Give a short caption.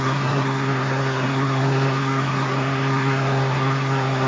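A 2007 Honda CBR600RR's inline-four engine idling steadily through an aftermarket Yoshimura exhaust.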